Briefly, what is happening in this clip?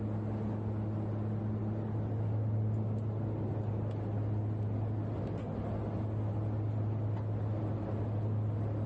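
Propeller-driven cargo plane's engines droning steadily in flight with a strong low hum, heard inside the cabin with the rear ramp open, over a steady rush of wind.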